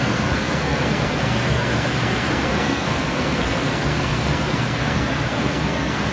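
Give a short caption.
Several water-damage restoration air movers and dehumidifiers running together: a steady rush of blown air with a low hum underneath.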